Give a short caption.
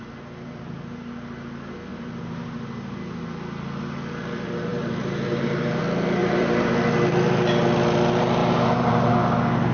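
An engine drawing near at an even pace.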